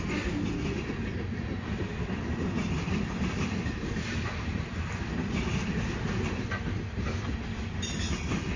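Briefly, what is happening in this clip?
Loaded trash-train freight cars rolling past at close range: steady noise of steel wheels running over the rails, heaviest in the low end.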